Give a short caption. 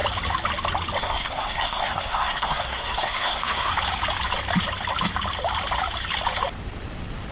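Shallow runoff water trickling and splashing at a street storm drain grate, a dense crackle of small drips and splashes.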